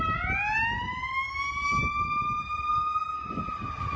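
Emergency vehicle siren wailing as it passes. Its pitch dips, climbs slowly over about three seconds, then begins to fall again, over the rumble of street traffic.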